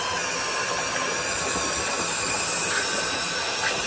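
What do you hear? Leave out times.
3D-printed resin radio-controlled KV-1 tank model driving, its small electric gear motors and gearboxes whining steadily, with a few clicks from the plastic tracks.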